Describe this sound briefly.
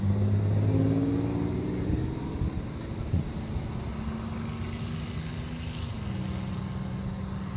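An engine running.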